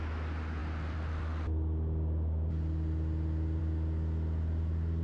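Single-engine propeller aircraft's engine droning steadily in flight, with a loud rush of wind over it that cuts off suddenly about one and a half seconds in.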